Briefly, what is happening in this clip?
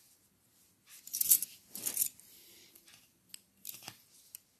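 Graphite pencil scratching on drawing paper in short strokes.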